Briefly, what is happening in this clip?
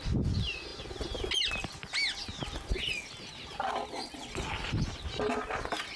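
Flock of rose-ringed parakeets flapping their wings as they fly about and land, with many short, sharp chirps and squawks throughout and a few loud thumps.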